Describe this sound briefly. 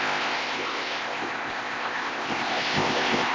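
Small waves washing onto a sandy beach.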